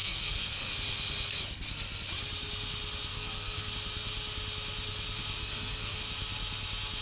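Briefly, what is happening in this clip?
Small electric Power Functions motors and plastic gears of a LEGO Technic Volvo L350F remote-control wheel loader whirring as it drives and works its lift arm.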